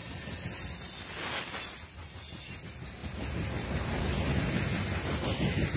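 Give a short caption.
CSX open-top hopper cars of a freight train rolling past close by: steady rumble and clatter of steel wheels on the rail.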